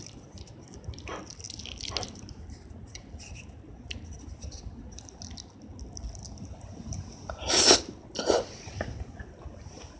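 Wooden chopsticks poking and picking through soft cabbage on a plate: small scattered clicks and soft wet rustles, with two louder short scraping noises in quick succession about seven and a half seconds in.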